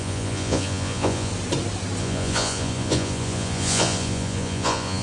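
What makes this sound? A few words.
stirring pan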